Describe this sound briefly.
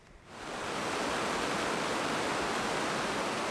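River rapids.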